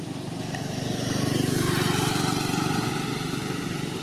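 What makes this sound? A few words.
vehicle engine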